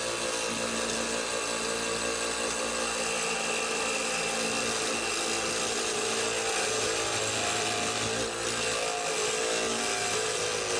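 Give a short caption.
Vintage Jig Saw Jr. electric toy scroll saw running steadily as its blade cuts through a wooden paint stirrer. The blade works slowly through a thicker, denser stretch of the wood.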